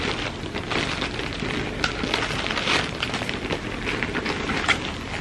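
Plastic poly mailer bags crinkling and rustling as ferrets dig at, climb on and tug them, with small irregular crackles.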